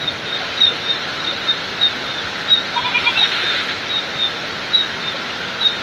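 Outdoor animal sounds over a faint steady hiss: short, high chirps repeated about four a second, with a brief cluster of lower animal calls about two and a half seconds in.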